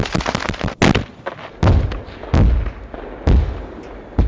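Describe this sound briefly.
Film pyrotechnic blast charges going off in quick succession to stage shell hits.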